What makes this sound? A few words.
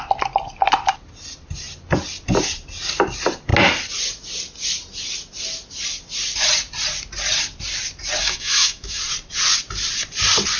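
sanding pad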